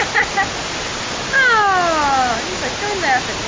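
A baby making short vocal sounds while mouthing a plastic teething ring, then one long whine that falls steadily in pitch for about a second, followed by a few small squeaks.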